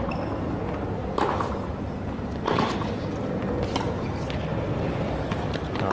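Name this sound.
tennis rally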